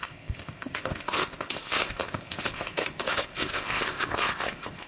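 Clear plastic blister packaging crinkling and crackling in quick, irregular crackles as hands work it open and pull it from its card backing.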